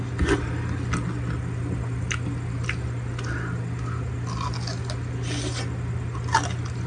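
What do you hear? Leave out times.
Close-up mukbang chewing of siomai dumplings, with wet mouth clicks and smacks at irregular intervals.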